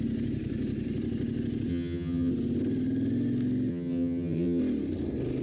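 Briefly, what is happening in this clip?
Yamaha Ténéré 700's parallel-twin engine idling.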